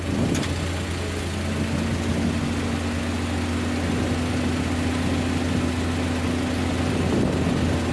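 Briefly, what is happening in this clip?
An engine idling steadily with a low hum.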